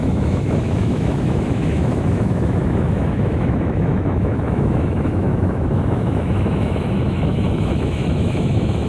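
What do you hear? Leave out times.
Wind buffeting the microphone in a steady low rumble, over the rush of rough sea surf breaking on the shore.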